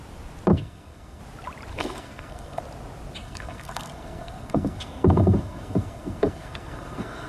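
Knocks and thumps on a plastic kayak hull as the angler moves in the boat: one sharp knock about half a second in, then a cluster of knocks and rattles between about four and a half and six and a half seconds in.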